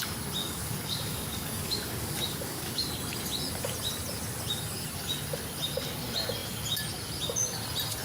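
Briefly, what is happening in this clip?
Forest ambience.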